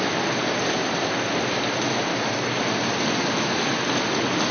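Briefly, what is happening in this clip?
Steady rain falling and splashing on wet ground and puddles, an even continuous hiss.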